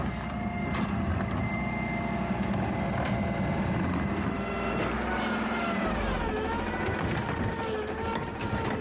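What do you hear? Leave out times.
Labrie Minimax side-loader garbage truck engine running steadily, with scattered metal clanks.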